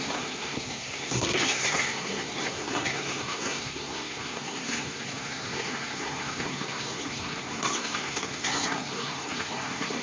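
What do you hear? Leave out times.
A slotted steel spoon clinking and scraping against a steel colander and cooking pan a few times, over a steady soft hiss from the curry cooking on the stove.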